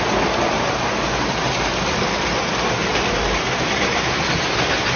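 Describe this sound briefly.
Several tinplate model trains running on metal three-rail track: a steady clattering rumble that swells a few times as trains pass close.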